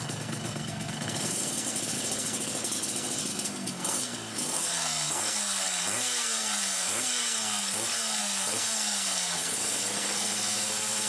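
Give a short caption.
Yamaha RX-King's two-stroke single-cylinder engine running through a chrome aftermarket racing muffler.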